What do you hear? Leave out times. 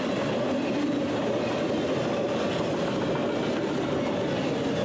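Double-stack intermodal container freight train approaching and passing.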